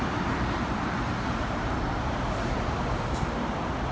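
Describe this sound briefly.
Steady road traffic noise from cars and trucks passing on a busy road below, with engine hum rising and falling as vehicles go by.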